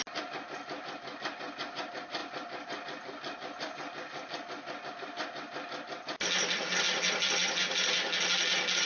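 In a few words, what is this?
wood lathe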